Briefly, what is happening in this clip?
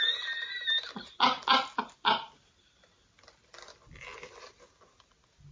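A woman laughing.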